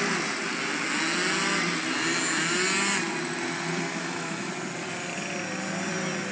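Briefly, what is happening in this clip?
Several radio-controlled aerobatic model airplanes hovering together, their engines and propellers running at once, with several pitches rising and falling as the throttles are worked.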